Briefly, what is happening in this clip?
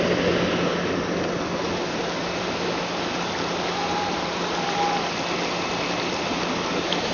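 Steady rushing of flowing creek water.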